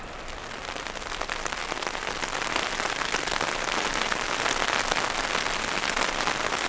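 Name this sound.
rain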